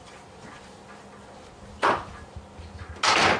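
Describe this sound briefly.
A room door being opened and shut: a few sharp handle and latch clicks.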